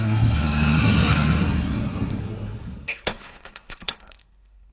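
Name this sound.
vehicle engine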